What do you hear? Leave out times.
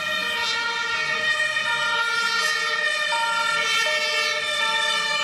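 Two-tone sirens of several fire engines and an ambulance on an emergency run, their alternating high and low notes overlapping out of step.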